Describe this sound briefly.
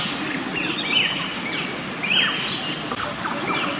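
Birds chirping and calling in a busy, continuous chorus of short high notes.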